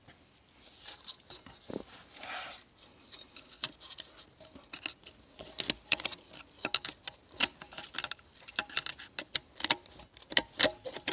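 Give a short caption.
Rapid small metal clicks and scrapes as a snap ring is worked into its groove with a hand tool inside a TH350 automatic transmission case.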